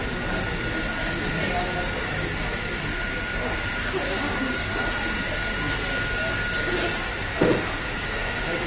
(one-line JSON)
{"title": "cologne, wallrafplatz, restaurant campi", "date": "2008-07-08 16:18:00", "description": "miitagsbetrieb in der gastronomie, kafeemaschine und kleines tassenkonzert\nsoundmap nrw: social ambiences/ listen to the people - in & outdoor nearfield recordings, listen to the people", "latitude": "50.94", "longitude": "6.96", "altitude": "63", "timezone": "Europe/Berlin"}